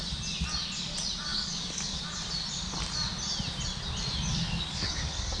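Forest birds chirping in quick repeated high notes that fall in pitch, several a second, over a steady low rumble.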